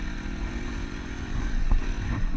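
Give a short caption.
Dirt bike engine running under throttle through sand, with heavy low rumble on the microphone.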